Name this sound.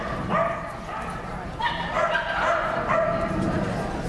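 dog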